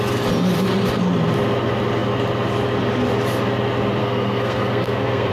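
A steady low hum, with faint speech from a television in the background during the first second and a half.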